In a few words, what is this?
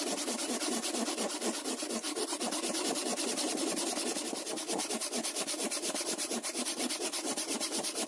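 handsaw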